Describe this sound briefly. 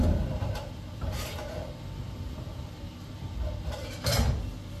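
A few short scraping and knocking sounds.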